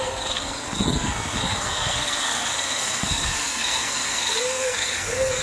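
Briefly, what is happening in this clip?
Owl hooting.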